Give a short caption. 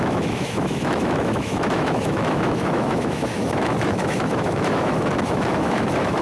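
Loud, steady rush of wind over the microphone, mixed with the running noise of an Indian Railways train moving along the track, heard from a window of the train.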